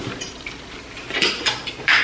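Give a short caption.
Cutlery clinking and knocking against plates and dishes during a meal, with a few sharp clinks and two longer stretches of rasping noise.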